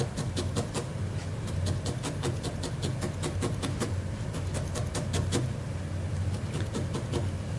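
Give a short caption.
Felting needle stabbing repeatedly into wool.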